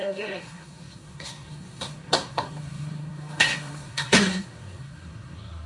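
Iron wok and steel plate knocking and scraping together as food is tipped out onto the plate: several sharp metallic clanks, the loudest about four and a half seconds in.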